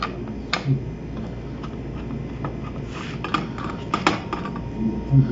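Scattered light clicks and metallic taps of a screwdriver and screws working on the sheet-metal back chassis of an LCD TV, irregular, with a quicker cluster of clicks a little past halfway.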